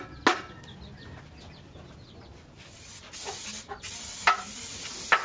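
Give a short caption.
Angle grinder with a sanding disc running against the steel axe head with an even hiss.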